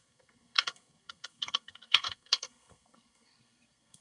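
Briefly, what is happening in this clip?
Computer keyboard being typed on.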